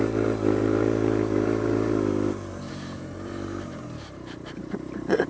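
A Sinnis Apache 125 supermoto's single-cylinder engine, fitted with a D.E.P. exhaust, running at steady throttle, then dropping off sharply about two and a half seconds in as the throttle closes and easing lower after that. A few short knocks come near the end.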